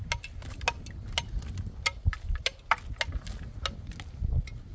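Irregular sharp clicks and knocks from concrete-block masonry work, as blocks and tools are handled and set on the wall, over a low rumble.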